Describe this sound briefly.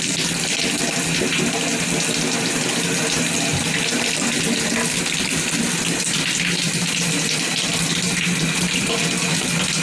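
Water running and splashing in a bathtub: a steady rush with many short, sharp splashes as a cat paws at the water by the drain.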